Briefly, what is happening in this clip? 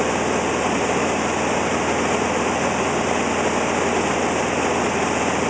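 Steady cockpit drone of a light aircraft's piston engine and propeller with wind noise, heard from inside the cabin on approach.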